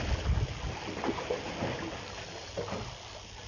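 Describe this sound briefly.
Wind buffeting the microphone in irregular gusts over the wash of sea water around a small fishing boat's hull.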